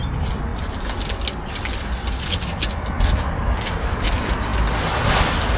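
Foil and paper burrito wrappers crinkling and rustling as the burritos are unwrapped and handled while being eaten, with a thicker rustle about five seconds in, over a steady low background rumble.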